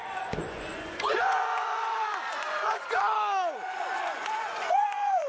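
A gymnast's still rings dismount landing on the mat with a dull thud about half a second in, followed by teammates' loud cheering: several voices in long shouts that fall in pitch at the end.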